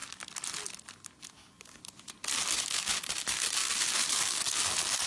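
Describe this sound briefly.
Clear plastic bag crinkling as a cat shifts and paws about inside it.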